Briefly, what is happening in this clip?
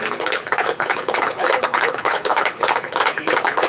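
A small group of people clapping steadily and unevenly, with voices talking beneath.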